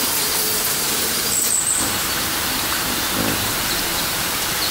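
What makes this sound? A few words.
palm leaves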